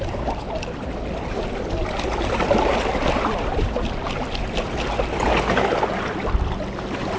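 Small waves lapping and trickling against a rocky lakeshore.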